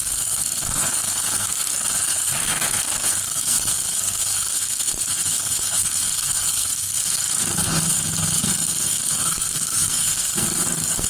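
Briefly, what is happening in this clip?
MAG (gas metal arc) welding arc running steadily on a vertical-up root pass in steel plate.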